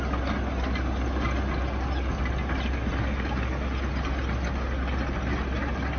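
Caterpillar E120B excavator's diesel engine running steadily as the machine travels on its steel tracks, with faint clatter from the tracks.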